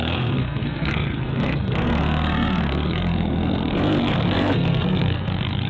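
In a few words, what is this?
ATV engine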